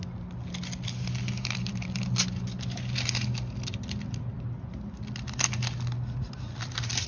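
Self-adhesive butyl joist tape being peeled and pressed onto a wooden 2x4, with irregular crackling and tearing from the tape and its backing film, and one sharper click a little past the middle. A steady low hum runs underneath.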